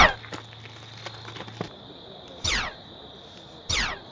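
A sci-fi ray-gun zap: a loud, fast falling-pitch sweep right at the start. Two shorter, quieter falling sweeps follow, over a steady thin high whine.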